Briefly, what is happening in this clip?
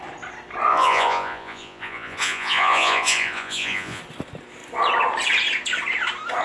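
Budgerigars chattering, a steady string of short calls.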